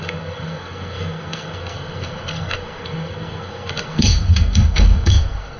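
Small screwdriver working a screw at the bale arm mount of a Mitchell 302 spinning reel, with metal parts clicking. Faint scattered clicks at first, then a cluster of louder clicks and knocks a little after four seconds in, lasting about a second and a half.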